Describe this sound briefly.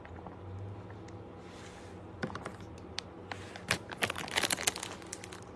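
Thin clear plastic wrapper of an individually packed snack cake (baumkuchen) being crinkled and torn open by hand, in repeated bursts with short pauses.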